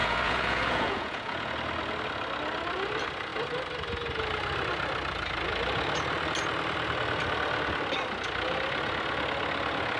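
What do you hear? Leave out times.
Fiat 640 tractor's diesel engine working under load as it pushes sand with its front blade.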